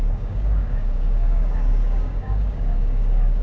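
A car on the move, heard from inside: a steady low rumble of engine and road noise.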